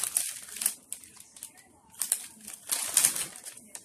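Plastic cookie packaging crinkling in several short bursts as it is handled.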